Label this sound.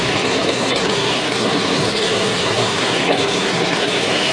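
jet engine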